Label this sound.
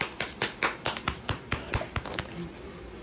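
tapping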